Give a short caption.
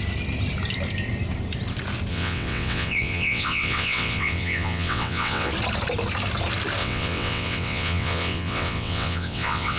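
Water splashing and sloshing in a plastic basin as hands squeeze and open bags of coloured water, with plastic bag crinkling.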